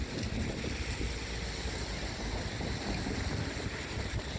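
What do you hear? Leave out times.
Gusty wind on the microphone over the low rumble of the tail end of a freight train of empty cars rolling away along the track.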